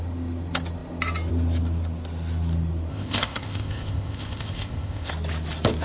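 Scattered light clicks and taps of hands handling a plastic gauge cluster and face-plates, with a few quick clicks near the end. Underneath, a steady low mechanical hum swells and fades.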